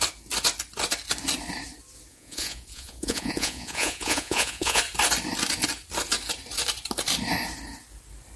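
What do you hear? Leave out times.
Metal spoon scraping seeds and stringy pulp out of a halved acorn squash.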